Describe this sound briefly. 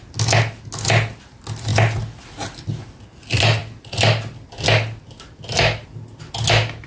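Kitchen knife slicing celery stalks into small pieces on a wooden cutting board.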